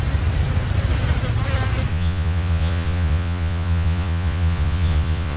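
Outdoor ambience of insects buzzing and chirping, with a thin high whine in the middle, over a steady low rumble. A loud whoosh cuts in right at the end.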